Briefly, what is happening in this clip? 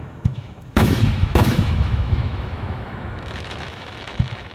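Aerial fireworks shells bursting with loud booms.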